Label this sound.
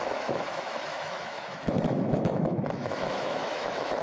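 fireworks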